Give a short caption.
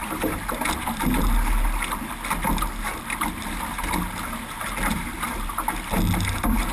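Six-person outrigger canoe under paddle: paddle blades catching and splashing in the water in a repeating stroke rhythm, with water washing along the hull and a low wind rumble on the microphone.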